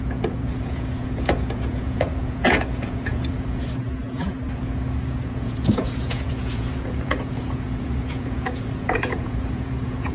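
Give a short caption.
A screwdriver prying at the lid of a metal wood-stain can.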